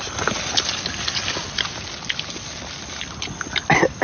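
Steady high-pitched insect chirring with scattered faint clicks, and a short loud vocal sound with a falling pitch near the end.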